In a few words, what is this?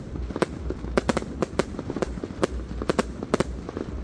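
fireworks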